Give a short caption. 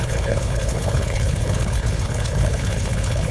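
Stearman biplane's radial engine starting.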